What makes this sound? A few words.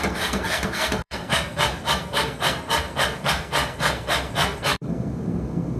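power hammer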